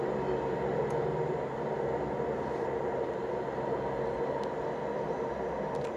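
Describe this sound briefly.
Freight train rumbling on out of sight after passing, a steady rumble with a constant hum that eases down slightly.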